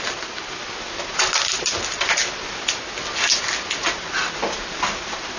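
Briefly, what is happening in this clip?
A paperback book in a clear plastic cover is handled and set down on a stack of paperbacks.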